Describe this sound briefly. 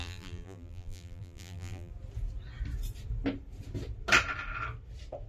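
Kitchen utensils knocking and clattering while turmeric goes into the pot of jackfruit in water: several sharp knocks.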